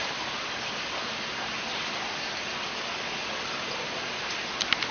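Steady hiss of running and splashing water from aquarium filtration, with a few light clicks near the end.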